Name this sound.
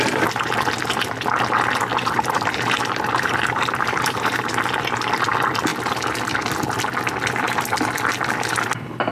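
simmering pot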